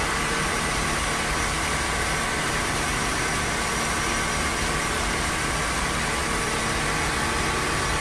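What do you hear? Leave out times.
High-pressure breathing air compressor running steadily under load as it fills an EEBD cylinder towards 200 bar: a constant mechanical drone with a steady hum.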